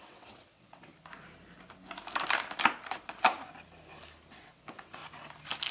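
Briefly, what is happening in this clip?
Cardboard cat advent calendar being torn and rummaged open by hand.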